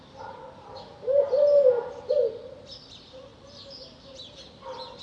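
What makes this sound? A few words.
collared dove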